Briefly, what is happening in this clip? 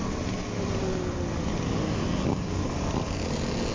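Sport quad's single-cylinder four-stroke engine revving up and down while riding, with other dirt bikes' engines revving around it and wind noise on the microphone.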